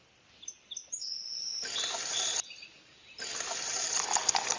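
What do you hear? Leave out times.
Wet cement slurry poured from a small metal tray into miniature foundation pits.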